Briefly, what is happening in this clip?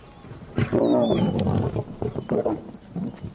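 Lions snarling and growling over a zebra foal kill as a big male lion takes it over and drives the younger lions off.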